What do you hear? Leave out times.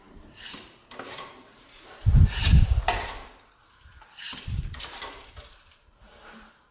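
Steel drywall trowel scraped across a hawk and over wet joint compound on the wall in a series of short strokes, about six in all.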